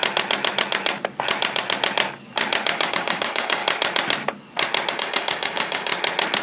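Clear plastic toy airsoft rifle firing on full auto: a fast rattle of clicks, about ten a second, in five bursts with short pauses between them.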